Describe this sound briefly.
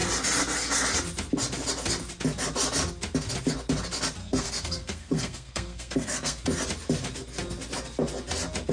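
Sharpie marker drawing on a cardboard box: a steady run of short felt-tip strokes scratching and rubbing across the cardboard.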